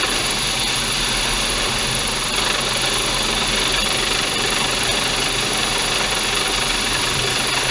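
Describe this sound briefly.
Coast Guard MH-65 Dolphin helicopter hovering low overhead, a steady turbine whine and rotor noise mixed with rotor-wash wind on the microphone.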